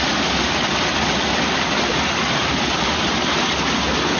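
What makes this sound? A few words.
water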